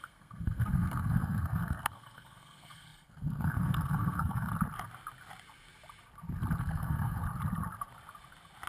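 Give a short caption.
Scuba diver's regulator underwater.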